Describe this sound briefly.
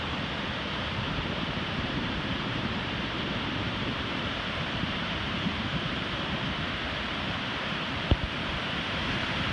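Ocean surf breaking offshore and washing up a flat sandy beach, a steady rushing wash.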